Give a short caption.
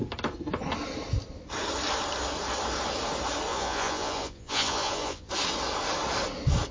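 A small brush scrubbing a lawn mower carburetor float with light scratching.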